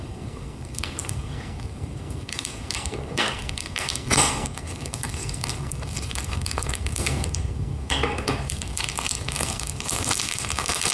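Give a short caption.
Thin plastic clay packet crinkling and tearing as it is handled and opened.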